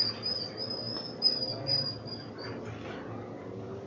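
Small ball bell on a cat's collar jingling as the cat's head is stroked: a thin high ringing with a few sharp clinks, the loudest near the start and about one and a half seconds in, dying away after about three seconds.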